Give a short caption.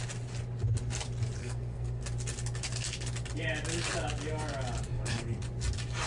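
Foil trading-card pack wrappers being torn open and crinkled by hand, with a run of short crackles throughout.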